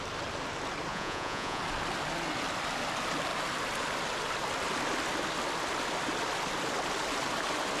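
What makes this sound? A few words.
stream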